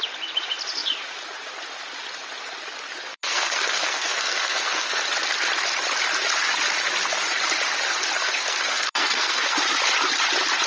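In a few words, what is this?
creek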